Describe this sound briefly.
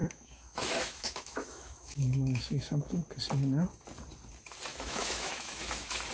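Scattered crunching and rustling noises.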